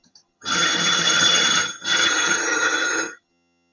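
A size 24 ES-M22430 stepper motor with a 2.5 inch pulley, driven by a KStep at its resonant speed of about 106 full steps per second with active damping off, running with a harsh resonant buzz. It runs about 1.3 s, breaks briefly about 2 s in, then runs again for about 1.3 s. The undamped resonance shakes the shaft by about plus or minus seven encoder counts. Two faint mouse clicks come just before it starts.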